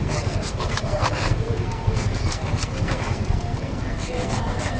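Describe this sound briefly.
Serrated bread knife sawing through loaves of soft white bread on a wooden board, a long run of short scraping strokes.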